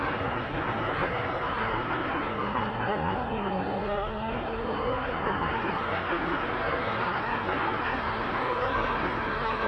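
Brushless electric motor and propeller of an RC foam plane whining in flight under loud wind rush on the onboard microphone. The whine steps up in pitch about half a second in, falls back and weakens in the middle, and rises again near the end.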